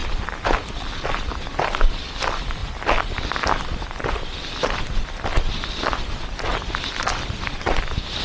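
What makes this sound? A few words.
footsteps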